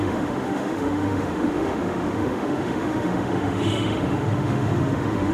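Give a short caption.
Steady low background hum, like a fan or air conditioner running, with a few faint clicks.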